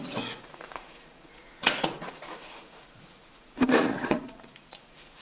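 Handling noise from a handheld camera being moved about: short clusters of knocks and clicks about every two seconds, the loudest about four seconds in.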